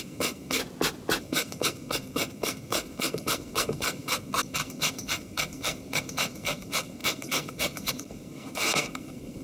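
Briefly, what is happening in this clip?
Kitchen knife cutting a long eggplant on a cutting board. A few heavy single chops come first.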